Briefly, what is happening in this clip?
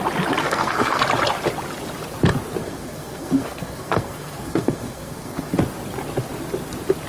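Water sloshing and lapping around a Greenland kayak as it is paddled with a narrow wooden paddle, swelling briefly before easing off.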